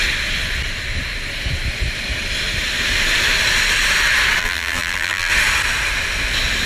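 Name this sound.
ocean waves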